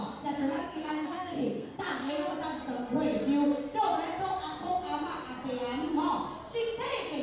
Daren St., Tamsui Dist., 新北市 - Host
Folk Evening party, Dinner Show, Host
Zoom H2n MS+XY